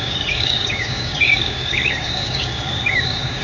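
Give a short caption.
A steady outdoor chorus of many high chirps over a continuous pulsing high trill, with a constant low rumble underneath.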